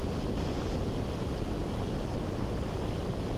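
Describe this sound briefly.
Steady, loud rushing of wind buffeting the microphone of a camera in flight, heaviest in the low end and unchanging throughout.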